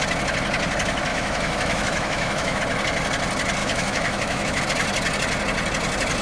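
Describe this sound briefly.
Sulzer-engined Electroputere LDE2100 (060-DA) diesel-electric locomotive's engine running steadily at the head of a freight train.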